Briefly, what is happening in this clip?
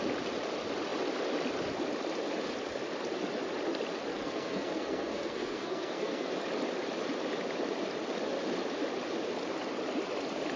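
Fast-flowing river running over a shallow rocky run: a steady, even rush of water.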